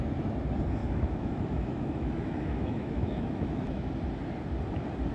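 Steady low rumble of wind buffeting the microphone over the wash of surf breaking on the shore.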